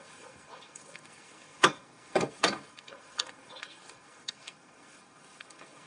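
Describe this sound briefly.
Tools being set down on a wooden workbench.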